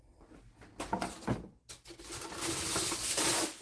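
Plastic cling wrap being pulled off its roll: a few rustles and clicks, then a steady rasping pull of about two seconds, and a sharp click near the end.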